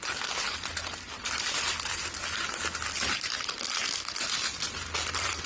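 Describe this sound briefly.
Gift wrapping paper being handled, folded and crumpled, a steady crinkling with many sharp crackles throughout.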